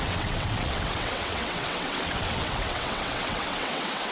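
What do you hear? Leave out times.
Shallow river rapids rushing steadily over stones.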